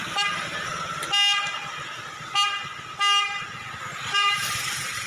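The approaching intercity bus sounding its horn: five steady-pitched blasts, short toots alternating with longer ones. Road-traffic engine rumble runs underneath.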